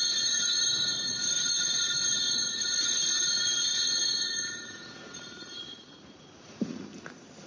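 Altar bells ringing at the elevation of the chalice, the signal of the consecration of the wine, their high ringing fading away about four and a half seconds in. A soft knock follows near the end.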